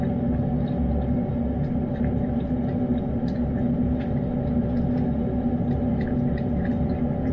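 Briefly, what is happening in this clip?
A cat chewing and licking soft wet cat food, heard as many small wet clicks, over a steady low hum.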